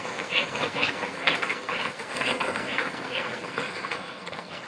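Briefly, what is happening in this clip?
American Flyer S gauge model freight train running on its track.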